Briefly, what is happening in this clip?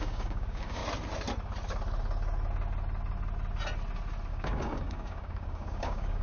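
Small tractor engine idling steadily, with scattered sharp knocks and clicks over it.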